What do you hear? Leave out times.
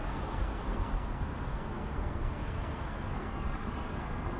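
City street traffic.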